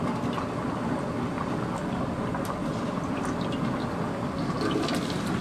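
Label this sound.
knife chopping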